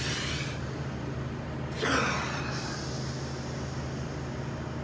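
A man's forceful breathing from the strain of ring push-ups and flies: a sharp exhale right at the start and another about two seconds in, over a steady low hum.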